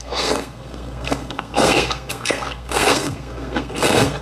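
Ramyeon noodles being slurped and chewed: about four short, noisy slurps, roughly a second apart.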